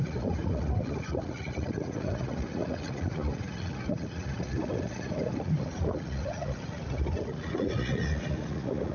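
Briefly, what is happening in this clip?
A motorbike running at speed.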